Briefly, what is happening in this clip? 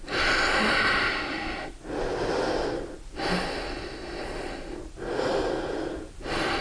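A woman breathing hard from exertion, close to the microphone.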